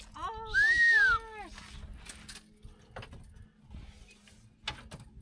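Two drawn-out excited vocal exclamations, high and rising then falling in pitch, as a catfish is lifted aboard in a landing net, followed by scattered knocks and rattles of gear on the boat, over a faint steady low hum.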